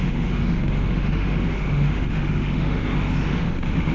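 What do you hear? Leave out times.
Cummins ISBe four-cylinder diesel of a midibus running under way, its radiator fan engaged throughout: the fan is on because these engines were known to run hot.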